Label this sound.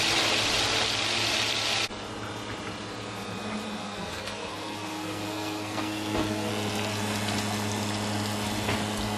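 frying pan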